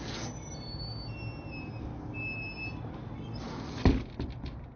Sound effects > Objects / House appliances
Mario's Italian Restaurant door opening, squeaking and closing. Exterior perspective.